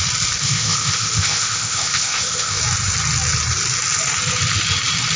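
Besan chilla batter frying in oil in a non-stick pan, with oil just drizzled around its edge: a steady sizzle that cuts off suddenly near the end.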